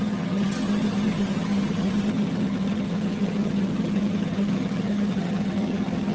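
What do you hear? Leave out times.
Steady hum of a running machine, one constant low drone tone over an even hiss.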